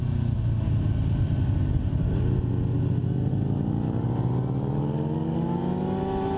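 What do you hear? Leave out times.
Kawasaki ZX-10R's inline-four engine heard from on the bike, revving up and down as it accelerates and rolls off.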